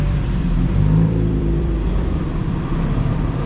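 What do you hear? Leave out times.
Steady low roar of a wok's gas burner with egg frying in oil in the wok.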